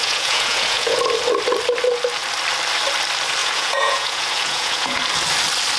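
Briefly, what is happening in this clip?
Chickpeas and diced root vegetables sizzling steadily as they fry in coconut oil and curry in a pot, stirred now and then with a wooden spatula.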